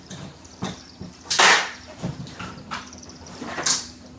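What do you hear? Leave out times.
Irregular knocks and clatters of gear being handled on and lifted off a small plastic Pelican Bass Raider boat, with its trolling motor and battery coming off; a few sharp bangs stand out. Under them runs a low steady hum, with faint high chirping.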